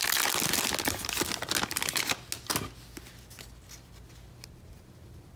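A foil 2021 Panini Playoff football card pack being torn open, the wrapper crinkling and crackling loudly at first and fading out within about three seconds.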